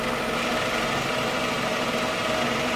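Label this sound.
milling machine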